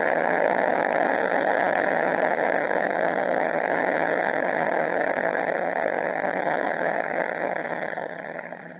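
Audience applause, steady, then dying away over the last couple of seconds.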